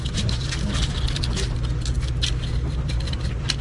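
Razor blade scraper scraping old adhesive tape residue off a tile floor in rapid, irregular strokes, over a steady low hum.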